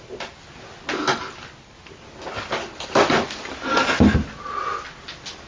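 Scattered knocks and scuffs of someone moving about in a small room, the loudest a dull thump about three and a half seconds in, followed by a brief squeak.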